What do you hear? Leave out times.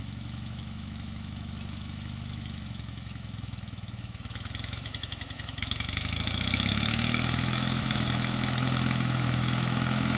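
Allis-Chalmers T816 garden tractor engine running steadily while mowing.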